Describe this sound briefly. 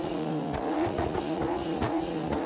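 Nissan Skyline R33 GTS-T's turbocharged RB25DET straight-six held at high revs with repeated exhaust pops and crackles.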